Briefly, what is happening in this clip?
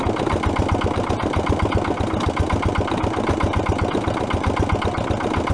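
Lister LR1 single-cylinder diesel stationary engine running steadily at its governed 900 rpm, with an even beat of firing strokes.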